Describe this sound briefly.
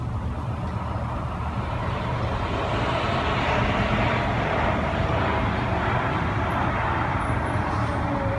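Distant road traffic.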